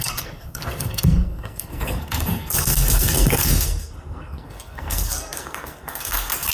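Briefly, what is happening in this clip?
Scattered light clicks and taps with rustling as a small plastic name tag and its ring are handled and fitted to a dog's harness.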